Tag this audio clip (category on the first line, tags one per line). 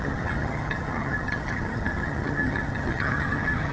Soundscapes > Nature
modified-soundscape
weather-data
data-to-sound
natural-soundscape
field-recording
Dendrophone
nature
raspberry-pi
soundscape
phenological-recording
alice-holt-forest
sound-installation
artistic-intervention